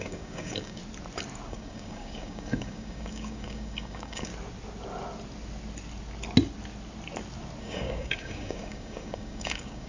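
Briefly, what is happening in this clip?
Close-up mouth sounds of eating mashed potato: chewing and swallowing, with a few sharper clicks from the fork and cup.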